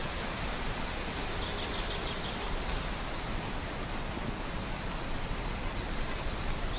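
Outdoor nature ambience: a steady rushing noise with a low rumble underneath and a few short high chirps, swelling near the end.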